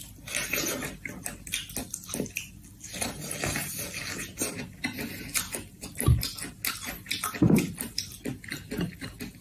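A person biting into and chewing corn on the cob, a faint run of small irregular mouth clicks and bites.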